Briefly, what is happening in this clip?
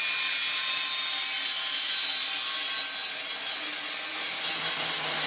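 DeWalt metal-cutting chop saw cutting through steel square tubing: a loud, continuous screech with a high-pitched ring from the blade biting the steel.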